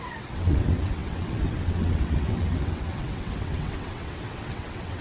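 A thunderclap rumbling about a second in, loudest at first and slowly dying away, over the steady hiss of a heavy downpour in a thunderstorm.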